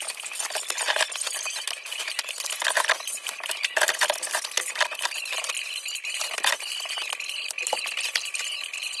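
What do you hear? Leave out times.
Household items being handled and sorted: scattered light clicks, knocks and clinks with rustling.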